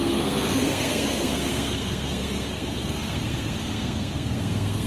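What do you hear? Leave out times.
Road traffic.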